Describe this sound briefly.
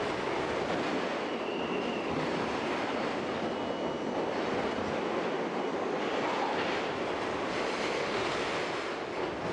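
Inside an R42 subway car running through a tunnel: a steady rumble and clatter of steel wheels on the rails.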